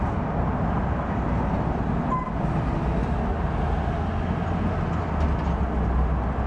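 Steady city street traffic with heavy vehicles passing close: a large bus and then a box truck drive by with a low engine rumble over the general traffic noise. A brief high beep sounds a little under two and a half seconds in.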